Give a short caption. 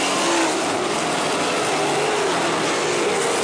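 A pack of non-winged sprint cars racing on a dirt oval, several engines running hard at once, their pitch wavering up and down as the cars lap.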